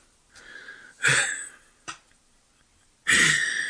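A person's breath: a short sigh-like exhale about a second in and another near the end, with a faint click between.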